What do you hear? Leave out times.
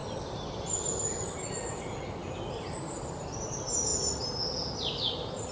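Birdsong: several small birds chirping and trilling.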